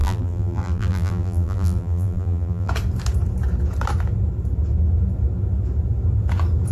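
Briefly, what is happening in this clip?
Cosmetic boxes and plastic packaging being handled.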